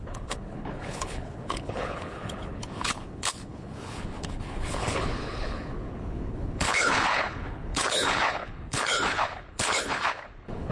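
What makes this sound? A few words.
gunfire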